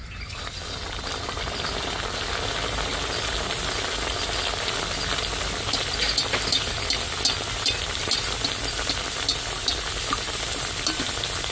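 Stuffed pastry frying in hot vegetable oil in a kadai: a steady sizzle that builds up after it goes in, with sharp pops of spitting oil from about five and a half seconds in.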